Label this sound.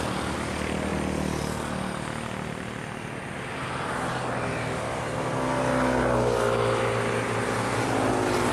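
vehicle engine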